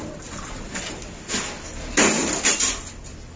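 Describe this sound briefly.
Emptied sheet-steel PC case being handled: several clanks and scrapes of metal.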